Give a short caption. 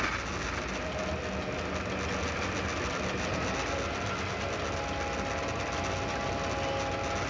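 Cab sound of an X class diesel-electric locomotive under way: a steady low engine rumble with wheels clicking over rail joints and pointwork.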